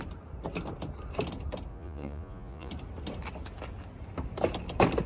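Car door trim panel being worked loose by hand: a run of sharp plastic clicks, creaks and knocks as its push-in retaining clips are tugged, getting louder with a cluster of snaps near the end as the panel is pulled away from the door.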